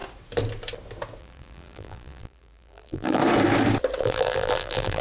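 Chunks of sculpting clay handled into a plastic measuring jug on a scale, with faint knocks, then, after a brief gap about two seconds in, a louder clatter and rustle of many clay pieces tipped into the jug.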